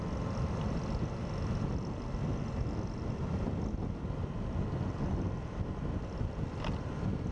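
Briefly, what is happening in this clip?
Motorcycle riding along at a steady pace: engine running under heavy wind rush on a helmet camera.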